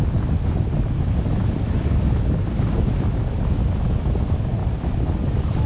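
Steady wind buffeting the microphone of a camera carried in free flight, a low rushing noise. One short beep sounds near the end.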